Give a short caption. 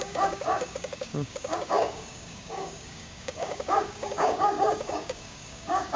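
A dog barking over and over in quick runs of short barks, with brief pauses between the runs.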